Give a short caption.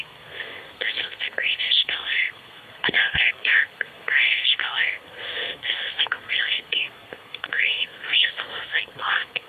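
A person quietly whispering, in short breathy phrases, with a few faint clicks.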